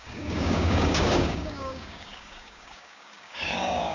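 Heavy oak post being heaved and slid up a metal ramp into a box trailer: a scraping rumble that swells to a loud knock about a second in, then fades. A shorter scrape comes near the end.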